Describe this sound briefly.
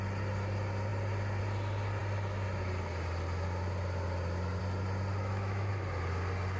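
Komatsu D53P bulldozer's diesel engine running steadily and loudly.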